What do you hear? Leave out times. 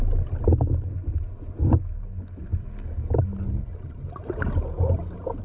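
Underwater sound picked up through a camera's waterproof housing.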